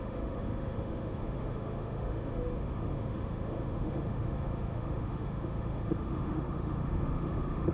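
A vehicle driving slowly along an unpaved gravel road: a steady low engine rumble with tyre and road noise, unchanging throughout.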